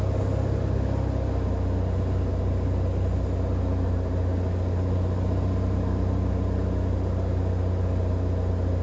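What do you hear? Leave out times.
Cessna 182R Skylane's six-cylinder Continental O-470 engine and propeller droning steadily, heard inside the cockpit in flight.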